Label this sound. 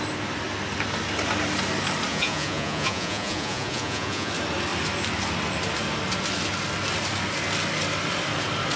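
knife chopping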